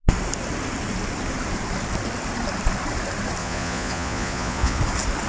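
Steady rushing of flowing stream water over rocks, with one faint knock about halfway.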